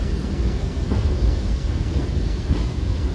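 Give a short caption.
Metra commuter train running, heard from inside a bilevel passenger car: a steady low rumble.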